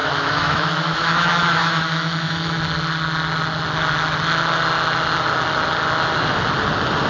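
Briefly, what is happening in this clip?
Onboard recording of an FPV model aircraft's motor and propeller running with a steady drone, mixed with wind rush on the microphone.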